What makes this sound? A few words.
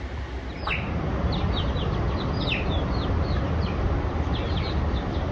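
chicken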